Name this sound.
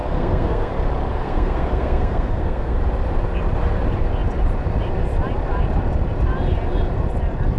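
motorcycle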